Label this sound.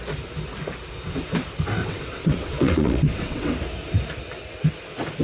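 footsteps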